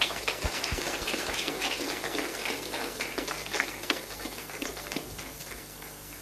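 Audience applauding, fairly faint, dying away near the end.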